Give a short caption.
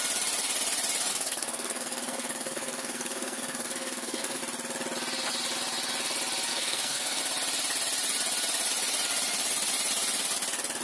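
Engine-driven circular sawmill running continuously while its large blade rips timber lengthwise into planks.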